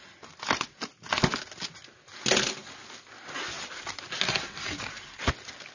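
Styrofoam packing blocks rubbing and scraping against each other and a plastic bag crinkling as a packed figurine is worked out of its foam, in irregular bursts with a few sharp knocks.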